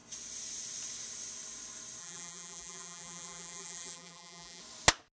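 CO2 hissing from a hand-held charger into the filler valve of a Gasparin V12 CO2 model aero engine's tank: a loud, high, even hiss for nearly four seconds, then a softer hiss for about a second, cut off by a sharp click.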